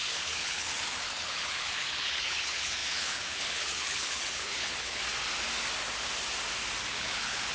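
Steady, loud rushing hiss of street traffic on a slushy, snow-covered road, with a low hum beneath it.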